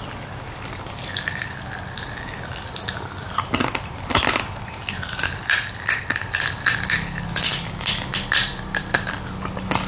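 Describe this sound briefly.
Crack-Ups fruit popping candy crackling and popping in the mouth.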